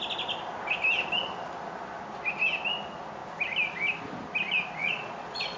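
A small songbird singing: a quick trill at the start, then a run of short chirping phrases every second or so, over a faint steady background hiss.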